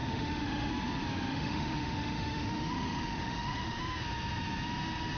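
FPV quadcopter's motors and propellers whining steadily, heard from the drone itself. The pitch wavers slightly with throttle over a dense low rushing noise.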